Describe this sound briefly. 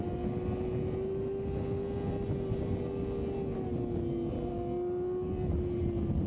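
Sportbike engine running hard on a racetrack, heard from the bike itself with wind rush.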